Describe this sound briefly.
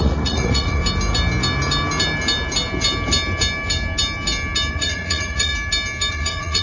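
A car passes.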